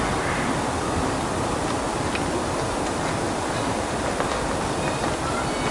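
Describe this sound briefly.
Steady outdoor background noise with a few faint clicks.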